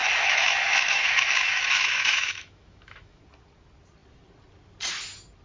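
DX Drill Crusher toy sounding off as it is activated: a loud, harsh whirring noise that cuts off suddenly a little under two and a half seconds in. A short burst of noise follows about four and a half seconds in.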